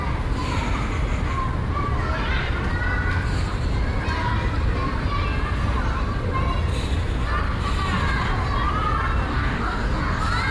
Alley, Lane, Dézhèng Street, New Taipei City - The end of the course the students
The end of the course the students leave school, Zoom H4n+ Soundman OKM II
Xindian District, New Taipei City, Taiwan, 28 June 2012